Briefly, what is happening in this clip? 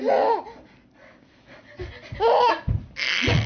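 An eight-month-old baby laughing in repeated bursts.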